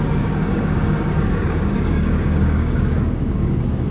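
Laserwash 4000 touchless car wash machinery running, heard from inside the car: a steady, loud rushing noise with a low hum underneath.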